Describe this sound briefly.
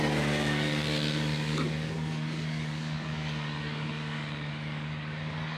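Small ATV engine revving and running under way, its pitch rising and falling.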